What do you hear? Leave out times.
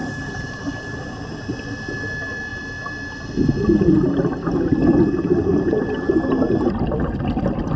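Scuba breathing heard underwater through a diver's regulator.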